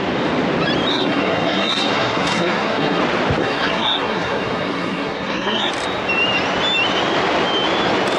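A steady wash of surf and wind noise, with short, high, thin chirping calls coming again and again through it, the calls of bald eagles squabbling in the air.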